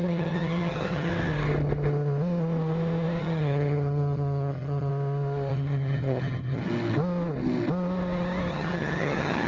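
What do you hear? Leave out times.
Kyosho Inferno RC buggy's engine heard on board.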